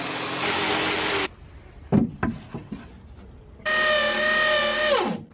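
Power tool at work on wood: a loud burst of cutting noise, a few sharp knocks, then the motor whining at a steady pitch and winding down as it is switched off.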